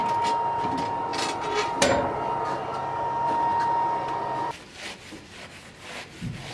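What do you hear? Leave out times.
A belt grinder runs loudly with a steel cutlass blade held to the belt.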